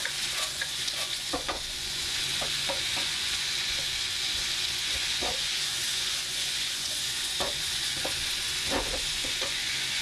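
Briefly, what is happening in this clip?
Vegetables stir-frying in a nonstick pan: a steady sizzle.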